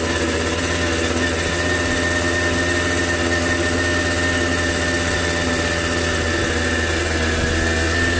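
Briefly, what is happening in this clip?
Tomos CTX 80's small two-stroke engine running steadily under way on a dirt track.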